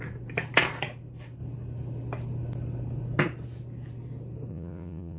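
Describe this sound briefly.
Metal clicks and clinks of a brass Falcon mortise lock cylinder being handled, taken out of a vise and set down on a wooden desk.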